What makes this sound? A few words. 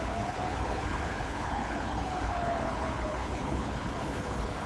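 warning siren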